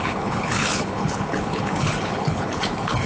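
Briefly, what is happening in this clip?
Two Welsh corgis biting and chewing watermelon off plates: a scatter of short, irregular crunches and smacks, ending with the dogs licking the plates.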